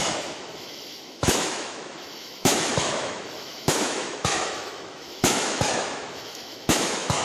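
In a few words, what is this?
fireworks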